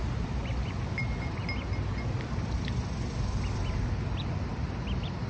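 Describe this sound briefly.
Ducklings peeping.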